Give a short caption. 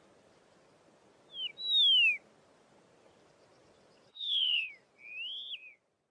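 Karoo long-billed lark calling: clear whistled notes that arch up and slide down, given in four short groups of two or three notes.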